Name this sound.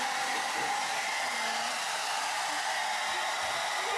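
hair dryer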